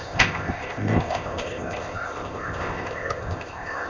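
People talking in the background, with a couple of sharp clicks near the start and a low rumble underneath.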